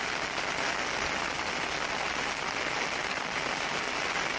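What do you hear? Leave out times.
Steady rain falling on a lake's surface and the forest around it: an even hiss.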